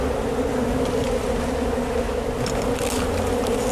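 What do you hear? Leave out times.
Honeybees buzzing in a steady drone around their cut-out comb.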